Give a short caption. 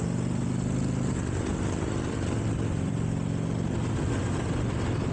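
Can-Am Spyder three-wheeled motorcycle engine running on the move, with wind noise.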